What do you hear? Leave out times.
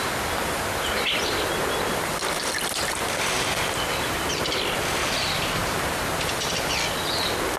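Australian magpie bathing in a bird bath, its wings and body splashing the water in short, irregular bursts.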